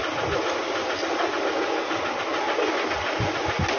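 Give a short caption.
A steady hiss fills the background, and a spanner clicks against metal a few times as a motorcycle's rear brake master cylinder is unbolted.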